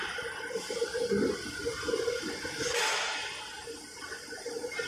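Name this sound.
factory machinery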